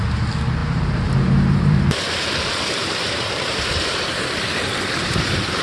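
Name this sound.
waterfall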